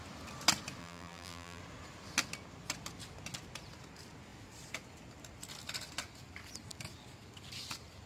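Kick scooter's small wheels rolling over a concrete skatepark surface, with the scooter rattling and clacking irregularly; the sharpest clacks come about a second in and again at about two and a half seconds.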